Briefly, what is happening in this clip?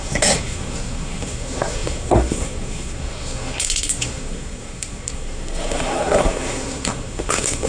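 Product packaging being opened by hand: faint, scattered clicks, taps and rustles of the box and its contents.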